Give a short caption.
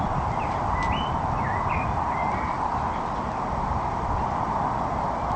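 Steady rushing of wind across the microphone.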